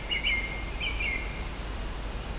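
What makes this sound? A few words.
bird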